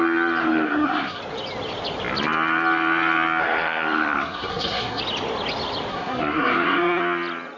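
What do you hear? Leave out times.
Cape buffalo calling.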